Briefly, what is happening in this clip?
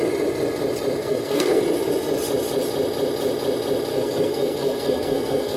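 Scale RC Mercedes-Benz Arocs dump truck's sound unit playing a diesel engine idle, a steady rhythmic chugging.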